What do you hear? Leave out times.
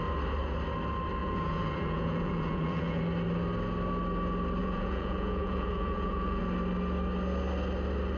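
Race car engine running steadily at fairly constant revs.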